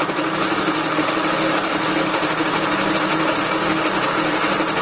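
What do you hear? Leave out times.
Bobcat M611 transmission turned by an electric motor, its belt pulleys and drive chain spinning with a steady running sound and a constant hum.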